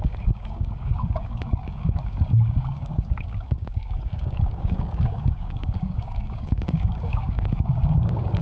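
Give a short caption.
Underwater sound through an action camera's waterproof housing.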